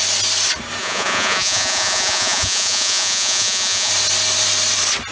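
Dyson DC39 canister vacuum cleaner running, with a steady motor hum under loud air rushing through the hose. About half a second in, and again near the end, the rushing drops off sharply after a brief peak, then builds back up. It is pulling strong suction again now that the blockage has been cleared.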